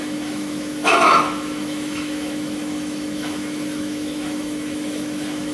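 A dog gives a short bark about half a second in, over a faint steady hum.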